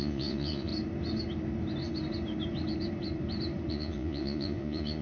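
Baby chicks peeping: a faint, continuous run of short high peeps, several a second, over a steady low hum.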